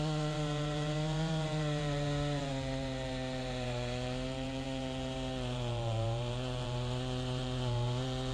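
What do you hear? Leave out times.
Chainsaw running and cutting into a tree stump.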